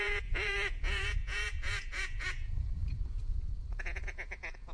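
Loud mallard-hen quacking: a descending run of about eight quacks, each shorter than the last, then a quick chatter of short quacks about three and a half seconds in, and more quacks right at the end.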